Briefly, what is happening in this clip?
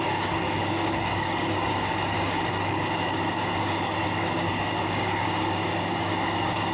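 Electric blender motor running at a steady speed, blending avocado, banana and milk into juice.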